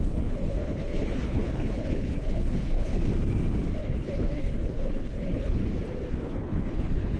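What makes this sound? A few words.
wind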